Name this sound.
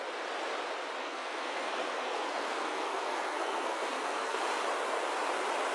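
bird flock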